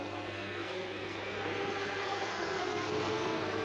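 Racing sidecar outfits with Suzuki 1200cc engines running hard, heard as a steady layered engine drone. It grows gradually louder and rises a little in pitch toward the end as the outfits come closer.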